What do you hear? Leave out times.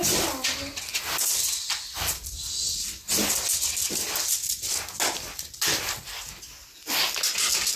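Short, irregular scratchy strokes and light clicks: a straw hand broom sweeping a carpet, and small cardboard matchboxes being set on end in a row as dominoes.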